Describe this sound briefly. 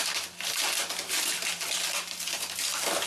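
A padded mailer envelope being torn and pulled open by hand, its paper and plastic crackling and rustling in a dense run of small clicks.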